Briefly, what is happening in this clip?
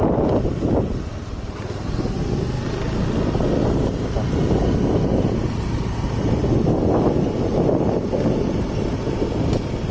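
A road vehicle running while on the move, with wind rumbling on the microphone and a faint whine that rises and falls.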